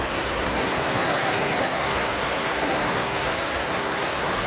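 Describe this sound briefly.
Heavy rain pouring down onto a tent canopy: a loud, steady hiss of downpour.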